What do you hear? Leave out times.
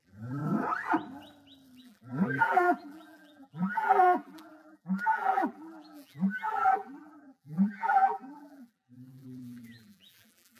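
Cattle mooing.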